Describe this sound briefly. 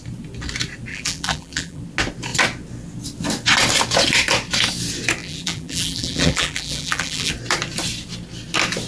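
Card stock tearing and crackling as a pre-cut paper toy piece is pushed and pulled out of its perforated sheet by hand: irregular small snaps and ticks.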